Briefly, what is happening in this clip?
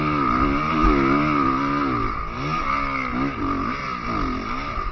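Enduro dirt bike engine.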